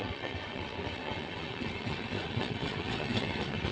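Passenger coaches of an express train rolling slowly past, their wheels clattering and rumbling on the rails.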